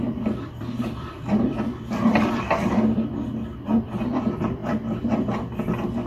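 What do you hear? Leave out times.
Plastic fidget spinner being spun and pushed around on a wooden tabletop, rubbing and scraping against the wood in irregular spells.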